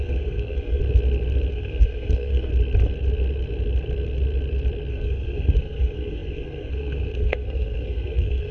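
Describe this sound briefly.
Wind buffeting and road rumble picked up by a camera on a moving bicycle, steady throughout.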